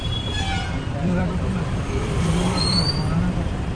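Busy street traffic: a steady low rumble of truck and motor-vehicle engines close by, with voices mixed in.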